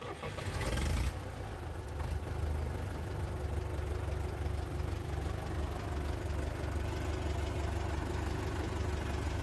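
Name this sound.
tractor engine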